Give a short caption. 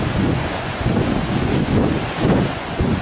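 Storm wind gusting hard on the microphone in uneven blasts, over heavy storm surf breaking on the rocks.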